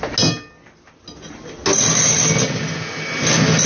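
A short knock near the start, then about two seconds in an electric hand mixer switches on and runs, its beaters whirring through egg beaten into creamed butter and sugar.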